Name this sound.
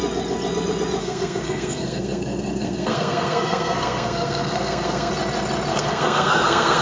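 truck engine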